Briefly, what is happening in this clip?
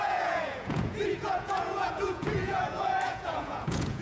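A group of men chanting a Māori haka in loud unison, shouting the lines together in strong rhythmic phrases.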